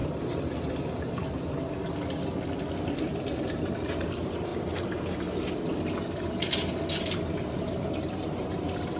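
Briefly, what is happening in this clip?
Gas burner of a portable mini glass furnace firing with a steady, low rushing noise, with a few faint clicks over it.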